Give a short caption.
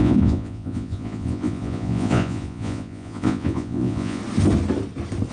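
A cardboard shipping box being handled and opened by hand: a few separate sharp knocks and clicks.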